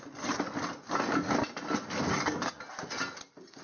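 Cast iron exhaust manifold and steel jig pieces clanking, knocking and scraping against each other as the broken casting is worked loose and lifted out of the fixture.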